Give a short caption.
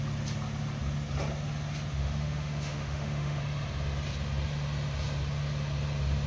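Diesel engine of heavy construction machinery running.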